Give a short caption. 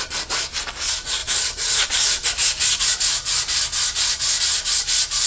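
Sandpaper rubbed by hand in rapid back-and-forth strokes along a new wooden axe handle, stripping off its factory lacquer.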